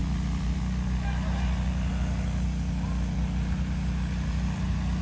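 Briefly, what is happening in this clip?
DJI Agras T10 crop-spraying quadcopter drone in flight, its rotors giving a steady low drone that keeps an even level.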